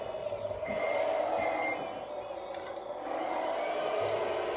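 Radio-controlled scale Komatsu WA470 wheel loader's motors and gears whining steadily as it reverses, with two short high beeps about a second in.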